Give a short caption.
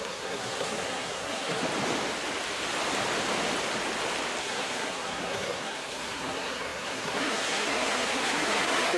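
Steady rushing water noise like surf, laid under the closing card.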